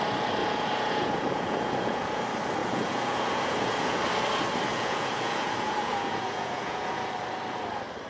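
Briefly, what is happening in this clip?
A motor engine running steadily with a constant hum.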